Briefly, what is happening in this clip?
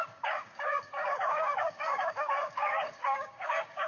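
A pack of beagles baying in full cry as they run a rabbit's trail, many calls overlapping without a break.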